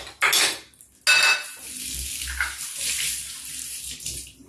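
Kitchen tap running into a sink, with a few sharp clatters of kitchenware in the first second and a half; the water hiss then runs steadily and stops near the end.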